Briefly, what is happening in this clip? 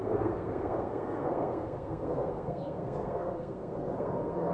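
Steady outdoor rushing background noise with no single event standing out, and a few faint, short, high bird chirps now and then.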